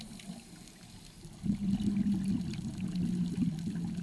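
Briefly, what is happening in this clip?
Underwater sound heard through a camera housing.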